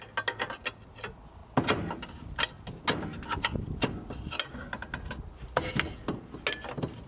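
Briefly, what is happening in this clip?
Irregular metal clanks and knocks, some ringing briefly, as a seized front brake drum on a Ford Maverick is worked and forced off, its shoes stuck against the rusted drum.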